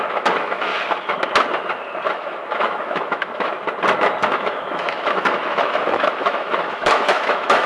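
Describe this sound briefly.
Fireworks going off in quick, unbroken succession: dense popping, banging and crackling from many shells at once.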